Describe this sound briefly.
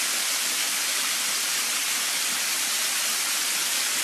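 A small creek waterfall: water spilling in thin streams over a rock ledge and splashing onto the rocks below. It makes a steady, unbroken hiss, bright and high, with no deep rumble.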